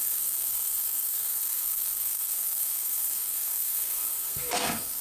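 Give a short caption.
Ultrasonic parts cleaner running its wash cycle on carburettor parts in water: a steady hiss.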